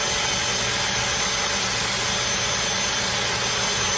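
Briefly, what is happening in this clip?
Scattered clicks and knocks of plastic LEGO bricks being handled.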